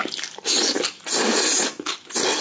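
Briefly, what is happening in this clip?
A person eating close to the microphone: crunchy chewing and biting, a quick run of small clicks, broken by several longer, louder bursts of eating noise.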